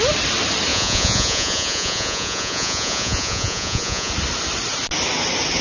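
Steady rushing noise that fills the whole range, with an unsteady low rumble beneath it and an abrupt change in its texture just past four and a half seconds in.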